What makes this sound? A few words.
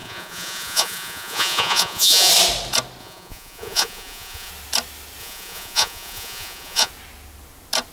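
clock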